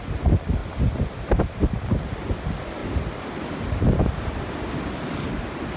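Wind buffeting the microphone in irregular low gusts over the steady wash of ocean surf breaking on the beach.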